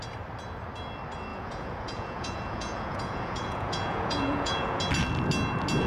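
Railroad grade-crossing bell ringing in quick, even strokes while the gates are still down and then begin to rise, over the low rumble of a train. A louder rushing noise builds near the end.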